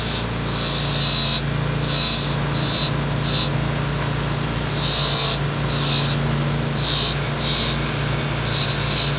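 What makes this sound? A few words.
wire wheel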